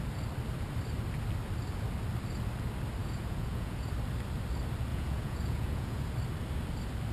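Steady outdoor background noise with a low rumble, and a cricket's faint high chirp repeating at even intervals, a little under once a second.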